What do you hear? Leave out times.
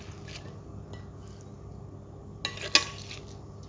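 Stainless steel serving tongs clinking against a ceramic plate and a glass bowl while salad is served out, a handful of sharp clinks.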